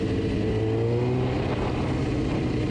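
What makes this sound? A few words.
motorcycle engine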